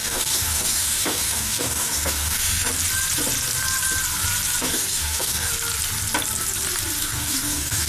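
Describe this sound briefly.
Sliced onions and green chillies sizzling steadily in hot oil in a metal frying pan, being lightly fried while a wooden spatula stirs them, with irregular scrapes and taps of the spatula against the pan.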